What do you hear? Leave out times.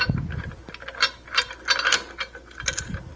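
Steel lathe parts being handled and fitted: the banjo keeper and bolt clink, tap and scrape against the cast banjo and bedways in a string of sharp metallic clicks, with a few dull thuds, over a faint steady hum.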